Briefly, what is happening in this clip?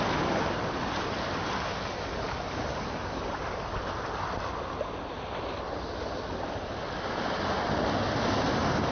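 Sea surf washing in, with wind blowing over the microphone; the rushing noise swells and eases in slow surges.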